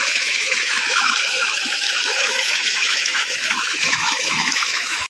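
Irrigation water gushing from a pipe outlet into a flooded seed bed: a steady splashing rush of water that cuts off suddenly near the end.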